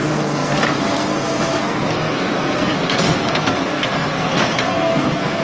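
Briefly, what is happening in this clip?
Hitachi Zaxis 200-5G excavator running under load, its diesel engine steady under a wavering hydraulic whine. A few sharp knocks sound as it works rocky ground.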